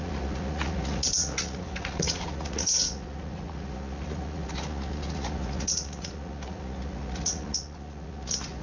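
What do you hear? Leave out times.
Pie pumpkin being cored by hand, fingers scraping seeds and stringy pulp out of the halved shell.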